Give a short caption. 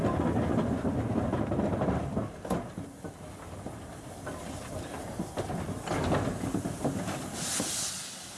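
Andrew Barclay 0-4-0 saddle tank steam locomotive moving slowly along the track: a steady rumble of wheels with scattered clicks over the rail joints.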